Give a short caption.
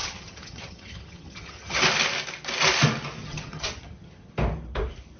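Baking paper rustling and crinkling as a springform cake pan is picked up with oven mitts.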